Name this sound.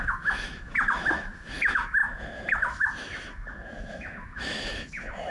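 breathing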